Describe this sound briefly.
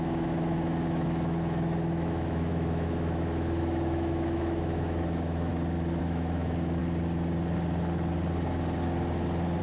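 Single-engine light airplane's piston engine and propeller running at high power, heard from inside the cockpit during the takeoff roll.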